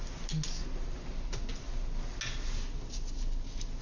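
A few light clicks and taps of small objects being handled, the sharpest two close together about half a second in and one near two and a half seconds in.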